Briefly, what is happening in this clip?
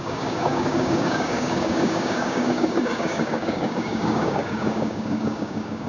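Local electric passenger train approaching and passing over a level crossing.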